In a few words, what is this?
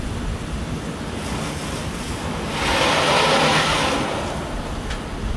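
hose spray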